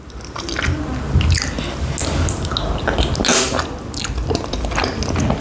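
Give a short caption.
Close-miked eating: a person bites into a small khinkali dumpling in cream sauce and chews it, giving many short mouth clicks over a low rumble.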